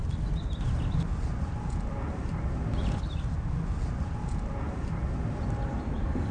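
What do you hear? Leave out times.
Steady low outdoor background rumble.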